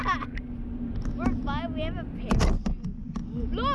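Wind buffeting the microphone high up on a parasail, with a loud crackling gust about two and a half seconds in, under a steady low hum. Short high vocal exclamations come and go several times.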